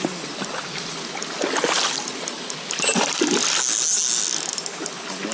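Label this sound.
fish splash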